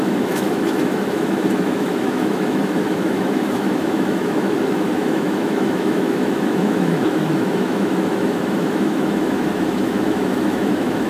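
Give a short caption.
Steady low mechanical hum inside a parked car's cabin.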